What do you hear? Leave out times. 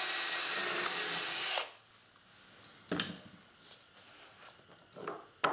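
Cordless drill boring through a clear polycarbonate plate into a wooden board, step-drilling a bolt hole with a steady high whine.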